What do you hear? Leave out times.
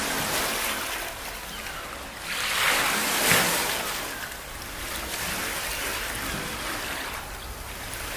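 Small sea waves washing up onto a sandy beach.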